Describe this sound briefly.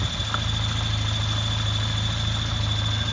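Citroën C4 1.6-litre petrol four-cylinder engine idling steadily under the open bonnet, with a constant high-pitched whine over the engine's low hum.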